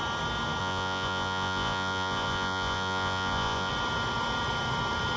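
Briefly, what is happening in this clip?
Electric heat gun running.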